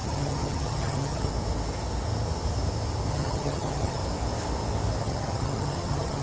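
Steady background noise: a low hum with hiss and a thin, steady high-pitched tone, with no distinct events.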